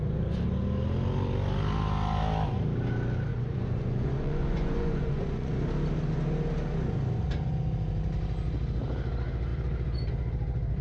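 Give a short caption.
Off-road vehicle engine revving up and dropping back again and again.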